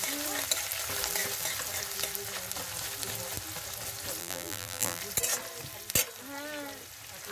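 Chopped onions sizzling steadily as they fry in hot mustard oil in a steel kadai, stirred with a steel spatula. A few sharp clinks of the spatula against the pan come a little after halfway.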